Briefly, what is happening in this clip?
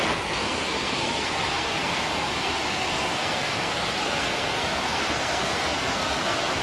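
Steady rushing noise of a waterfall, an even wash of falling water with no distinct events.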